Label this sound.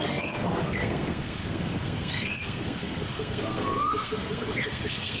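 bird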